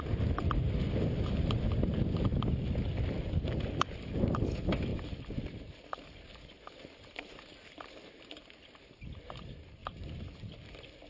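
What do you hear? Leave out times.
Mountain bike ridden on a dirt singletrack: wind rushing over the camera's microphone, with tyres rolling on the dirt and the bike rattling in sharp clicks over bumps.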